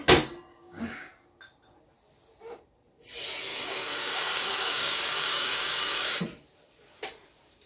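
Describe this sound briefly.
A few knocks and clunks of handling.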